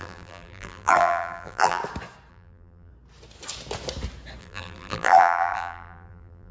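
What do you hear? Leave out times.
French bulldog puppy barking.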